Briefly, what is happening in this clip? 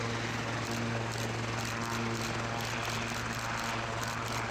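Sikorsky S-76 helicopter running on the ground with its rotors turning as it taxis, a steady low rotor hum under a set of engine tones.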